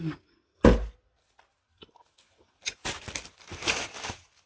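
A brief hum from a full mouth, a sharp thump about a second in, then a paper tissue crumpled and rustled in the hands for about a second and a half near the end.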